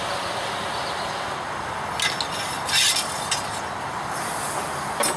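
A few light metallic clicks and clinks from muzzleloader loading gear being handled at the bench, with a brief rustle a little past halfway and two sharp clicks about half a second apart near the end.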